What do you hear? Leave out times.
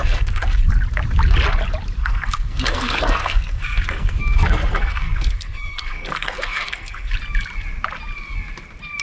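Canoe paddle strokes: water sloshing and dripping off the paddle blade.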